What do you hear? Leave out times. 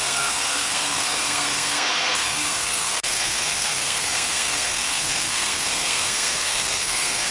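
Angle grinder with an abrasive cut-off disc cutting through a chrome-plated steel bar: a loud, steady whine with a grinding hiss.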